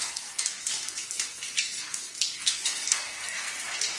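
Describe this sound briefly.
Cold water pouring from a bathtub tap into a filled tub, a steady rush dotted with sharp splashes and clicks.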